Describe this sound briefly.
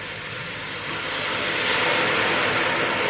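Red wine poured into a hot pot of frying vegetables, hissing and sizzling as it hits the pan.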